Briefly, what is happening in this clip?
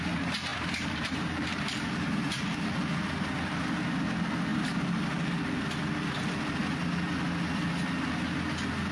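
Case backhoe's diesel engine running steadily, with gravel crunching and clicking as the bucket scrapes through it.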